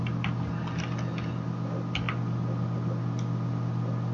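A handful of faint, scattered computer mouse and keyboard clicks over a steady low electrical hum.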